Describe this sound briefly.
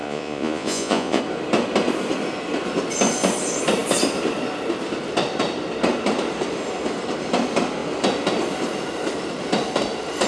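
Six-car JR West 221 series electric train passing over a level crossing, its wheels clicking rapidly over the rail joints.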